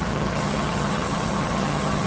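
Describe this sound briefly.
Wood-Mizer LT35 portable band sawmill running steadily, its engine and band blade sawing through a walnut log.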